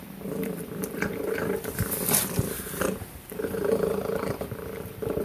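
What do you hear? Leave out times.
Tabby cat eating wet cat food from a stainless steel bowl.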